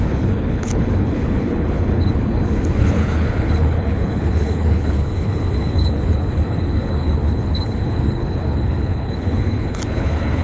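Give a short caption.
A nordbahn regional train pulling out of the platform.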